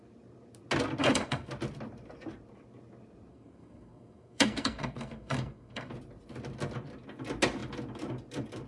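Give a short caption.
Unboxing handling sounds from a food dehydrator's packaging and parts.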